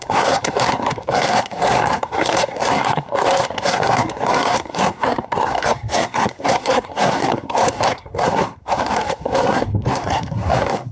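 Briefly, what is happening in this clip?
Damp deer hide being dragged back and forth over the edge of a plastic sawhorse to break it down into soft buckskin.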